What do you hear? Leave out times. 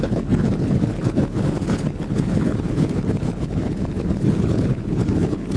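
Cabin noise inside a Boeing 767-330ER speeding along the runway on landing: a steady rumble of airflow and engines.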